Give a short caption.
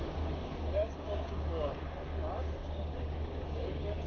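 Outdoor ambience: a steady low rumble with indistinct distant voices throughout, and a few faint ticks.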